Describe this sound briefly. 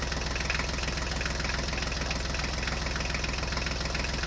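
Tractor engine idling sound, steady and even, with a fast regular knock.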